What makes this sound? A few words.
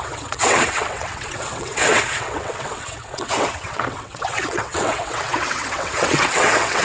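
water splashing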